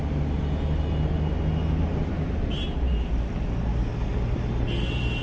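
Steady car engine hum and tyre road noise heard from inside the cabin while cruising on a highway, with two short faint high-pitched tones about two and a half and four and a half seconds in.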